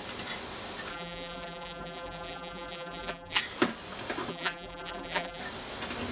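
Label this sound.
metal parts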